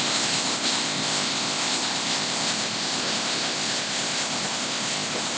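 Fast mountain river rushing through whitewater rapids over boulders: a steady, even rush of water.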